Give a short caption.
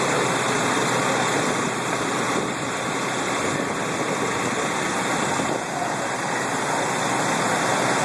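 Fire apparatus engine running steadily, a constant rushing noise with no distinct knocks or changes.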